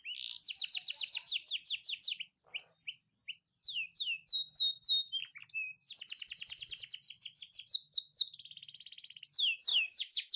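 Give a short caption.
Domestic canary singing.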